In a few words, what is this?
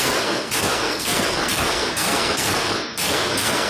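pistol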